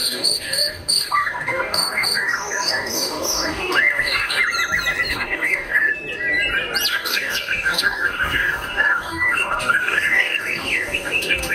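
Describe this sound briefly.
White-rumped shamas singing together: a dense, unbroken tangle of varied whistles, trills and rapid chattering phrases.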